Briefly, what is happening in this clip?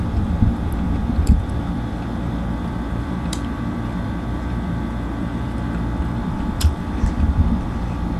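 Steady machine hum, with scattered short clicks and crackles as flatbread is torn and food is eaten.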